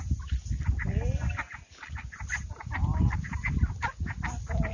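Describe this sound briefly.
Chickens clucking now and then, short scattered calls, with stretches of low rumble on the microphone.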